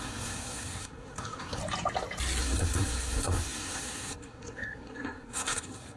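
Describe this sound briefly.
Kitchen handling sounds: a few sharp knocks of utensils and containers.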